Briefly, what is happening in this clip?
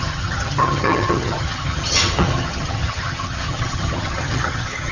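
Water trickling and splashing steadily into a garden koi pond, faint, over a low rumble.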